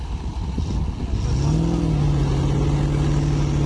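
Diesel engines working hard under load as a tractor tows a stuck, hay-laden truck on a cable. One engine revs up about one and a half seconds in and then holds a steady pitch over a continuous low rumble.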